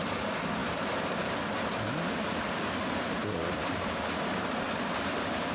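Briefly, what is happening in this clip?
Small waterfall pouring into a rocky plunge pool: a steady, even rush of falling and splashing water.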